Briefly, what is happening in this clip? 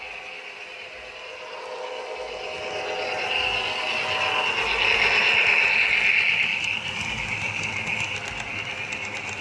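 HO scale model train, an Atlas locomotive hauling Walthers passenger cars, running on the track with a whirring motor and rolling wheels.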